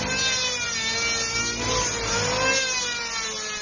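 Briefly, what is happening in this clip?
Handheld electric wood planer cutting along a plank in repeated passes.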